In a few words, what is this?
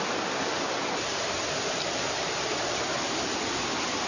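stream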